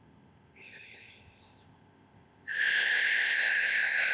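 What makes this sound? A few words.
breath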